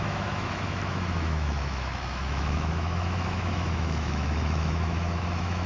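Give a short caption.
Large tractor's diesel engine running steadily under load as it pulls a hydraulic land-levelling scraper through sandy soil.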